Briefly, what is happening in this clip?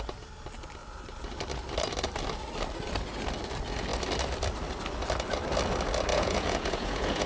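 Garden-scale railway train rolling along the track with a low rumble and irregular clicks from the wheels on the rails, growing louder as it gathers speed.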